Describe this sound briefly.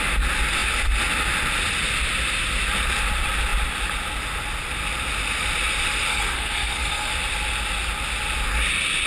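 Airflow rushing over the pilot-mounted camera's microphone in paraglider flight.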